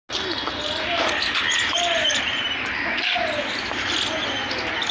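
Outdoor ambience of birds chirping and calling, over a steady high insect-like hiss. The sound cuts in after a brief dropout at the start, and there is a sharper, louder chirp about three seconds in.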